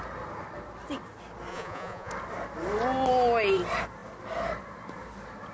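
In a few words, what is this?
voice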